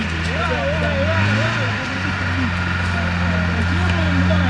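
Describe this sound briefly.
A 4x4 off-roader's engine running at low, steady revs as it crawls up a steep dirt climb.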